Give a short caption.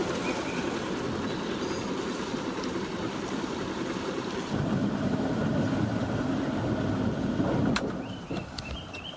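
Sailboat's inboard engine running under way with debris fouled round the propeller, the cause of a vibration aboard.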